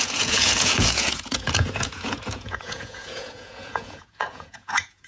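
Cellophane wrapping crinkling as it is pulled off a small plastic herb grinder, then a few separate sharp plastic clicks near the end as the grinder is handled.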